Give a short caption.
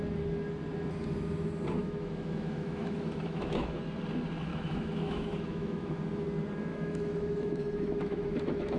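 Takeuchi TB260 mini excavator's diesel engine running steadily at working speed, with a steady whine over the engine hum and a few knocks along the way.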